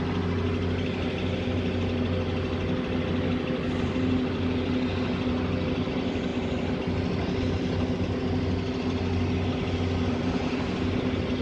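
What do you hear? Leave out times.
Volvo EC210 BLC excavator's six-cylinder diesel engine running steadily under working load, with a steady hum.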